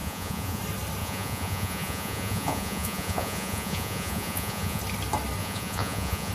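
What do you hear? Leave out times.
Tofu frying in hot oil, a steady sizzling and bubbling over a low steady hum, with a few light clicks of a utensil against the pan as the pieces are lifted out.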